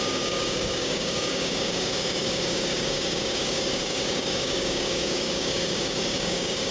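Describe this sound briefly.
Mori Seiki MT-2000SZ CNC turning/milling center running with its main spindle switched to C-axis mode: a steady mechanical hum and whine of motors and drives.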